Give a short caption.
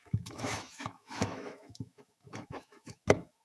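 A spatula stirring glue slime, just activated with borax-glycerin, in a plastic tub: irregular bursts of scraping and knocking against the plastic.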